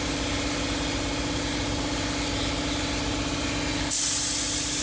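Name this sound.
spray gun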